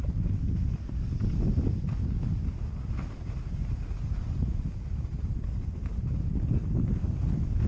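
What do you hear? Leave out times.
Wind buffeting a GoPro's microphone as the wearer skis downhill, with skis scraping over packed snow.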